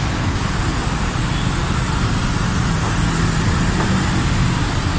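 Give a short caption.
Busy city boulevard traffic heard from above: a steady rush of car and bus engines and tyres passing below.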